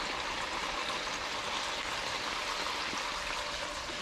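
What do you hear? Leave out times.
Slices of moose heart sizzling steadily in oil and fat in a frying pan.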